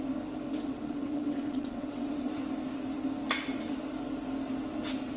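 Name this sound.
metalworking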